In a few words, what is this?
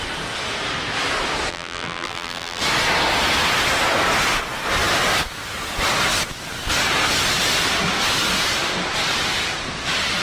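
steam locomotive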